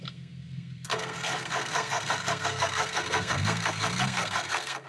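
Jeep Wrangler engine running at idle on a rock ledge. About a second in, a loud rapid mechanical rattle starts and lasts about four seconds, with the engine revs rising and falling briefly near the end, then it cuts off and the idle carries on.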